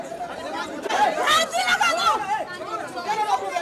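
Several voices talking over one another in a crowd, the chatter loudest from about a second in.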